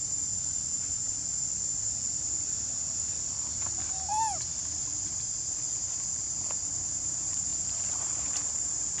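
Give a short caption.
Steady, high-pitched insect chorus, one continuous shrill drone.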